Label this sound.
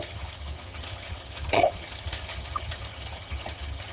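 spoon in pot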